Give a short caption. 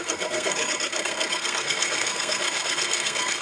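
Sieg SX2P mini mill's spindle motor running with a steady whine.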